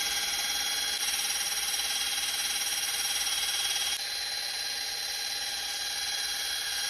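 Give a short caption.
Drill spinning a wool buffing pad loaded with compound against a painted 3D-printed helmet, buffing out sanding scratches: a steady motor whine over the hiss of the pad on the paint.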